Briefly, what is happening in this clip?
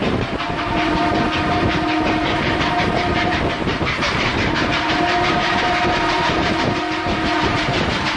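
Train whistle sounding a series of long blasts, several notes sounding together as a chord, over the rapid clatter and rush of the moving train.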